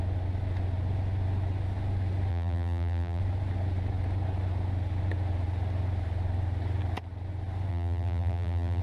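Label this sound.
UTV engine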